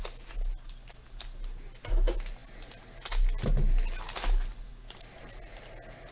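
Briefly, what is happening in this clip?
Foil wrapper of a trading-card pack crinkling and tearing as it is ripped open.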